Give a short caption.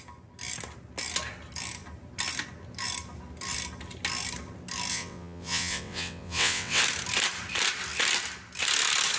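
Cordless impact wrench hammering in many short bursts, with a few longer runs, as it drives the bolts that fasten a brake rotor to its wheel hub.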